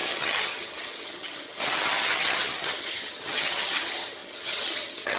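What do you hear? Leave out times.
Rustling and handling noises: several soft swishes and scrapes.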